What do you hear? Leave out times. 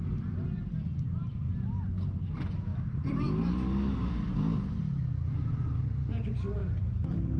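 Side-by-side UTV engines idling close by.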